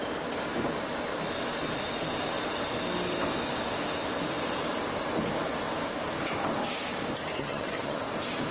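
Traub A25 automatic lathe and its valve-guide loading and ejection automation running through a cycle: a loud, steady machining din, with sharp metallic clinks about six and a half seconds in and again near the end.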